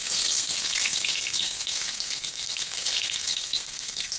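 Sliced shallots sizzling in hot vegetable oil in a wok, just dropped in, with a steady crackle of many small pops.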